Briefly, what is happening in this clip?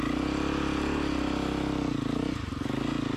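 Honda CRF250F dirt bike's air-cooled single-cylinder four-stroke engine running on a trail ride, its note rising and falling with the throttle.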